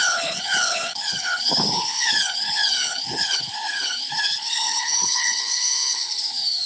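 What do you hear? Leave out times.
Handheld trim router starting up and cutting a circle in a wooden disc, its high whine wavering in pitch as the bit loads and unloads.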